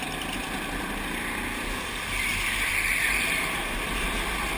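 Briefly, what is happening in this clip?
Go-kart driving laps at speed, its motor and the rush of air heard through a helmet-mounted camera.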